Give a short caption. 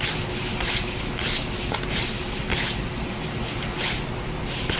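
2018 Topps Heritage baseball cards being flipped through by hand, one slid off another, in a quick, irregular run of soft flicks and rubs.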